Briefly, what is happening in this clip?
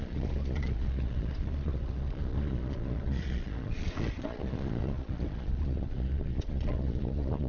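Wind buffeting the microphone of a camera carried on a bicycle during a trail race, a steady heavy rumble with many small rattles and clicks from the bike over the ground.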